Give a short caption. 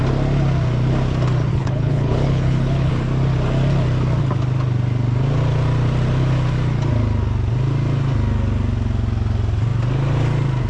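A 2023 Polaris Sportsman 570's 567cc single-cylinder four-stroke engine driving the ATV over dirt trails.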